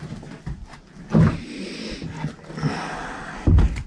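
Footsteps going down old wooden stairs whose treads feel soft underfoot, with a heavy thud about one and a half seconds in and a louder one near the end, and faint creaking of the wood between them.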